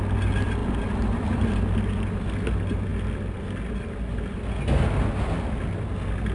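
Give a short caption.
Car traffic on a city street heard from a moving bicycle: a steady low engine and road rumble.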